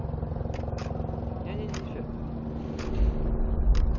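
Fireworks going off in the distance: sharp cracks a few times, and a deep rumble that swells louder over the last second. Beneath them runs a steady low hum like an idling engine.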